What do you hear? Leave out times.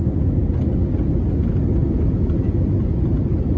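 Steady low rumble inside the cabin of an Airbus A320-232 in flight: engine and airflow noise heard from a window seat, even in level throughout.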